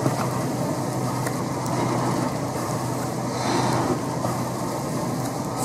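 Steady outdoor background noise with a faint low hum, even throughout and with no distinct events.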